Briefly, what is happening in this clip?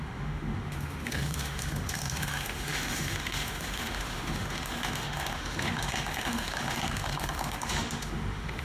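Watery solution poured from a plastic dish into a plastic tub, trickling and splashing.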